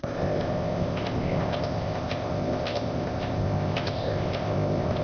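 A steady machine hum, low with a thin higher whine above it, that starts abruptly about half a second in. Faint footsteps on a hard floor tick through it.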